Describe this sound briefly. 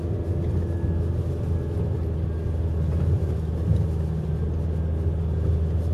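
The engine of a modified Arctic Trucks 4x4 pulling steadily uphill at even revs, heard from inside the cabin as a constant low hum.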